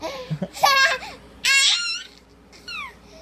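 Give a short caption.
A baby laughing in a string of high-pitched bursts.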